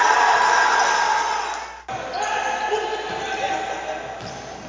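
Natural sound of a basketball game in a gym: voices murmuring around a large hall and a basketball bouncing on the hardwood court. The sound cuts out abruptly about one and a half seconds in and resumes.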